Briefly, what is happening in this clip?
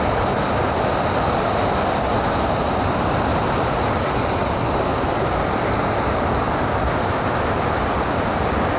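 Water pouring over a waterfall: a loud, steady rushing noise.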